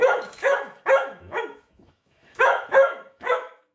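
Rough collie barking: five quick barks, a pause of about a second, then three more.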